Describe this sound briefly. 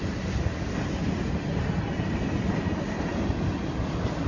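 Norfolk Southern mixed freight train's cars rolling past close by: a steady, loud rumble with the wheels clattering over the rail joints.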